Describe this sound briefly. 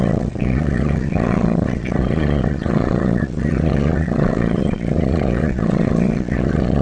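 Maine Coon cat purring softly and steadily, the purr dipping briefly between breaths.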